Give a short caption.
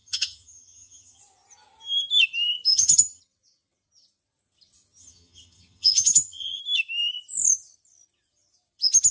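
Hill blue flycatcher (tledekan gunung) singing in short, separate phrases of high, sliding whistled notes with pauses between them. Sharp clicks or taps sound now and then among the phrases.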